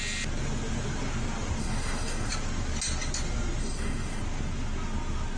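A welding arc buzzing on a metal intercooler pipe, cutting off about half a second in. A steady low rumble follows, with a few light clicks around the middle.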